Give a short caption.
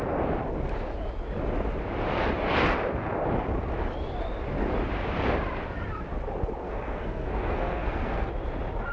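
Wind buffeting the microphone of a high-altitude balloon payload's camera as it falls under its parachute after the balloon burst: a continuous rushing rumble that flares up in gusts a few times.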